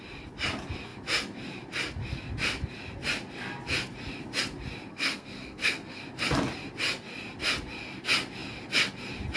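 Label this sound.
breathing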